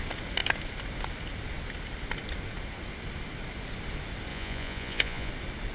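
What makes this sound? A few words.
tackle box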